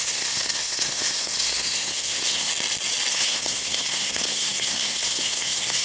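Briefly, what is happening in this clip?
Stick-welding arc crackling and sizzling steadily while a hot pass is run on a pipe joint.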